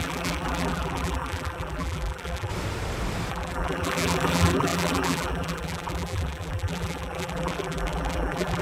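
Sea surf washing on a pebble beach as a steady wash of noise, with two louder swells as waves break, one about halfway through and one near the end.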